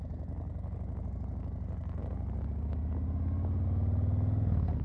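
Harley-Davidson Fat Boy 114's Milwaukee-Eight 114 V-twin through Vance & Hines Eliminator 300 pipes, pulling away from a stop: the exhaust rises steadily in loudness and pitch, then falls away sharply near the end.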